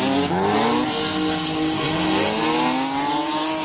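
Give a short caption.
Rally car engines running hard, their pitch climbing and dropping with revs and gear changes, more than one engine heard at once.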